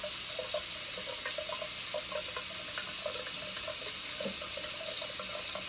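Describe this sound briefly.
Tap water running steadily into a sink, with small scattered crackles of a straight razor cutting through lathered stubble.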